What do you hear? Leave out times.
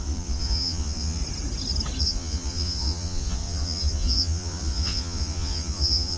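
A woodpecker pecks at a tree trunk in slow, irregular light taps. Under it runs a steady high insect drone.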